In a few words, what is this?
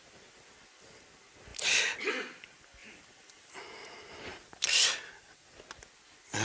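breathing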